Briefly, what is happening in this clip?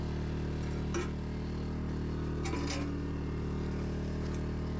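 Corded DeWalt reciprocating saw running steadily as it cuts through a steel frame beam, over the hum of a portable generator's engine.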